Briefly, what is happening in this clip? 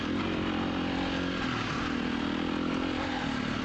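Enduro motorcycle engine ridden off-road, the engine pitch rising and falling over and over as the throttle is opened and closed.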